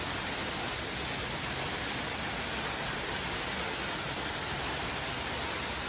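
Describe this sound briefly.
Torrential rain hissing steadily on a flooded road.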